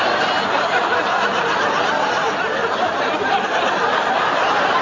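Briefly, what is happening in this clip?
Studio audience laughing, loud and sustained.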